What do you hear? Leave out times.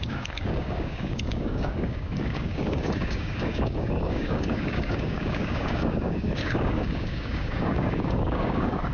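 Wind buffeting a GoPro's microphone as a Norco Sight mountain bike rolls fast downhill on a dry dirt trail, with steady tyre rumble and frequent short rattles and knocks as the bike goes over bumps.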